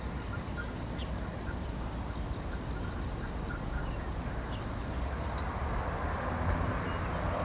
吳江村, Fuli Township - Birds and Traffic Sound
Birds singing, Traffic Sound, Near Highway
Zoom H2n MS+XY